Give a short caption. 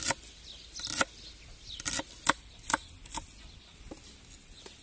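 Kitchen knife slicing red onion on a wooden cutting board.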